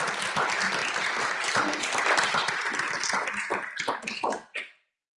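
Audience applauding, a dense patter of many hands that thins to a few scattered claps and dies away about five seconds in.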